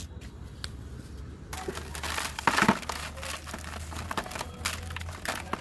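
Soft, dry sand-cement lumps crumbling between the fingers, with loose grit pouring into a plastic bucket. Sparse gritty ticks give way about one and a half seconds in to dense crunching and trickling, and the loudest crunch comes about two and a half seconds in.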